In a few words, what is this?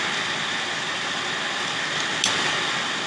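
loom bands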